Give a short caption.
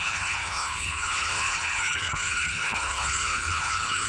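Small handheld electric pet clipper buzzing steadily as it trims the fur between a dog's paw pads. Its pitch dips briefly several times as it works through the fur.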